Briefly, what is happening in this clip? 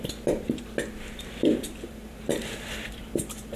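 Plastic glue bottle clicking and knocking as it is squeezed and handled over a plastic mixing bowl to empty the last of the glue.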